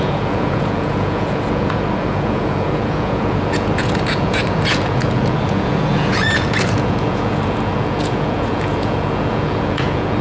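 Small cardboard candy box handled in gloved hands: light clicks and crinkly scrapes around the middle and a single sharp click near the end, over a steady background hum.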